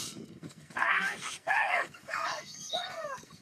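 A man's loud yelps, about four in a row, after a short burst of scuffling and rustling in dry brush as he goes to the ground.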